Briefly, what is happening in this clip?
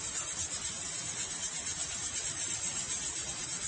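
Stovetop pressure cooker venting steam through its valve.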